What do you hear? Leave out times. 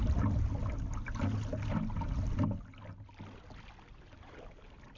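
Water lapping and gurgling against a kayak's hull as it moves down a riffled river, with scattered small splashes.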